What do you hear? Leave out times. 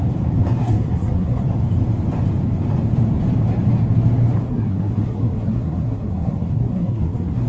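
MAN D0834 four-cylinder inline diesel of a Volkswagen 17-230 OD bus running, a steady low drone.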